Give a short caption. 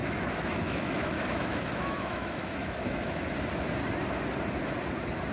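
Sea surf breaking and washing up the sand in a steady rush, swelling and easing with each wave, with wind buffeting the microphone.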